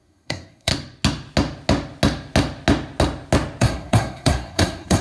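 A hammer tapping a slotted pin into a Steyr AUG receiver assembly. It makes a fast, even run of about fifteen strikes, roughly three a second, starting about half a second in.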